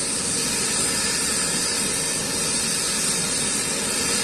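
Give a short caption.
Eurocopter EC135 air-ambulance helicopter running steadily on the ground before lift-off: a constant high turbine whine over the rotor's steady noise.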